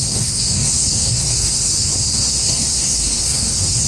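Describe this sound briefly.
Steady, unbroken high-pitched buzz of a summer insect chorus.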